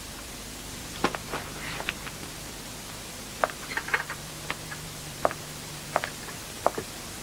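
Scattered light clicks and clinks of china cups, saucers and spoons being handled on a table, over steady tape hiss and a faint low hum.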